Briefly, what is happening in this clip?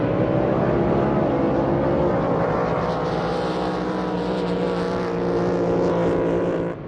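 Racing drag boat engines running hard on high-speed passes: a loud, rough pitched engine note that drifts up and down in pitch.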